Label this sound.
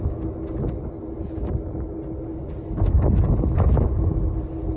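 wind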